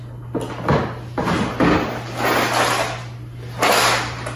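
Hard plastic knocks and rattling as a Milwaukee Packout organizer case is lifted off a table and carried, with a couple of sharp knocks and a longer shuffling rattle.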